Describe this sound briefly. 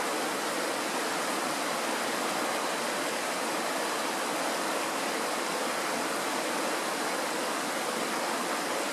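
Mountain stream rushing over rocks in a small cascade: a steady, unbroken rush of water.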